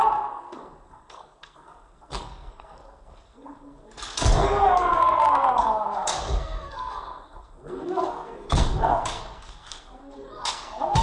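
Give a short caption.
Kendo sparring: drawn-out kiai shouts from several players, again and again, with sharp thumps of stamping feet (fumikomi) on the wooden floor and clacks of bamboo shinai striking armour, echoing in a large hall.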